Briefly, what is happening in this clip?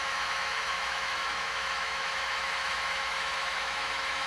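Sky-Watcher AZ-GTi alt-azimuth mount's motors slewing at full speed on an automatic GoTo during star alignment: a steady whine with several held tones.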